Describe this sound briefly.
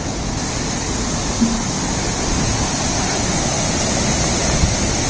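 Waterfall pouring.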